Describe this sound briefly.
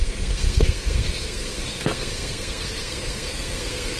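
A small ball bouncing on concrete: several sharp taps.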